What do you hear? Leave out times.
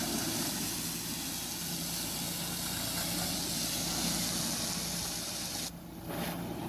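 Tractor engine running steadily under load, driving a PTO straw chopper whose rotor shreds dry rice straw with a dense rushing noise over the engine's hum.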